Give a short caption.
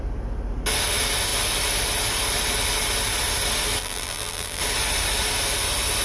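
Steady low engine rumble heard inside a truck cab.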